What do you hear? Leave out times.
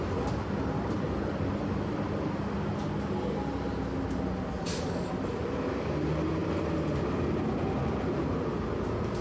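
Inside a city transit bus under way: steady engine and road noise.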